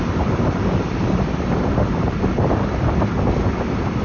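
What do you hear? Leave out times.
Wind buffeting a microphone held out of the window of a moving passenger train, over the steady running rumble of the coaches on the rails.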